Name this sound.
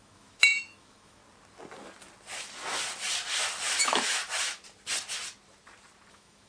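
sand mould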